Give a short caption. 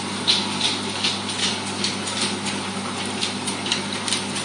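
Steady low hum of reef aquarium equipment.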